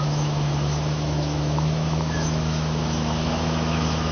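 Steady low hum of a running motor or engine, with a few faint high chirps.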